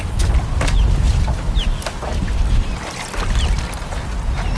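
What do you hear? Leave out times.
Stand-up paddle board being launched off a wooden dock.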